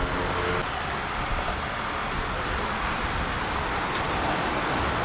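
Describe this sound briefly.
Steady outdoor roar of wind buffeting the microphone, mixed with road traffic on the bridge alongside.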